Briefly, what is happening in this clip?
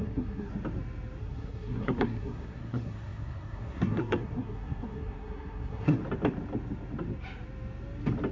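Bus interior: a steady low engine and road rumble.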